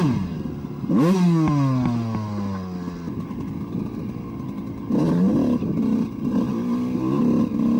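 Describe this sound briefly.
Two-stroke exhaust of a 2002 Suzuki RM125 dirt bike with an Eric Gorr 144 cc big-bore kit, revving up and falling back over and over as the throttle is worked through the trail.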